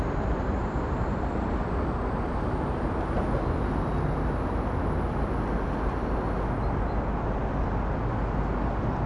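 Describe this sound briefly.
Steady low rumble of a large passenger river cruise ship's engines as it passes close by.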